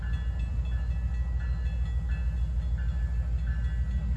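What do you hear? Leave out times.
Diesel locomotive pulling a passenger train away from the station, its engine running with a loud, steady low rumble as the coaches roll past.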